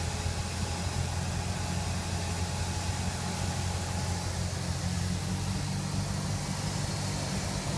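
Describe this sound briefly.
Cessna 150's four-cylinder Continental O-200 engine and propeller running at low power, heard from inside the cabin as a steady drone.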